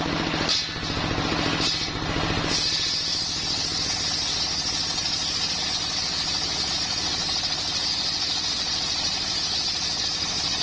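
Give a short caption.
Homemade circular saw driven by a stationary diesel engine, running steadily while the blade rips a coconut-wood log into slabs. A high whine sits over the engine's drone.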